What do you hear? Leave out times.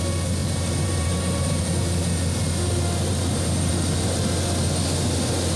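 Steady engine and airflow drone of a small plane in flight, heard from inside the cabin.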